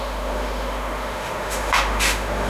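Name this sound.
gas grill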